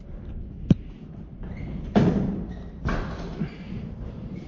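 A metal corridor door and a bicycle being handled: a sharp latch click, then two loud clattering thuds about a second apart, over steady rustling movement.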